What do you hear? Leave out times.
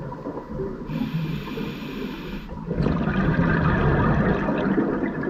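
A scuba diver breathing through a regulator underwater. A short hiss of inhalation through the demand valve is followed each time by a longer rush of exhaust bubbles, three breaths in all.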